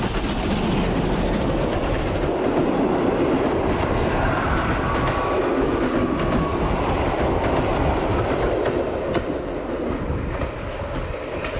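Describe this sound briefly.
Steam locomotive and its train running past close by, wheels clattering over the rail joints.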